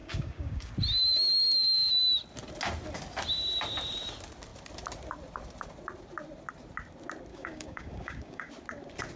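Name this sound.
whistle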